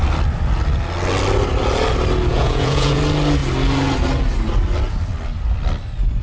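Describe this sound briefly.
Diesel engines of Unimog trial trucks working under load on a steep off-road slope, the revs rising and falling.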